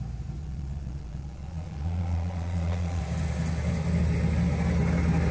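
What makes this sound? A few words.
car engine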